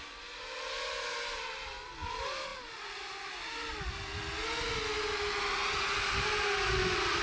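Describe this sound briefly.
Ducted quadcopter with 2507 970kv brushless motors spinning six-inch three-blade propellers, whining and buzzing as the throttle is worked, the pitch sweeping up and down with each change.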